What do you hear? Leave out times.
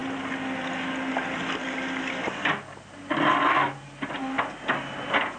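Backhoe digging: its engine runs with a steady whine while the toothed bucket scrapes and knocks through stony soil.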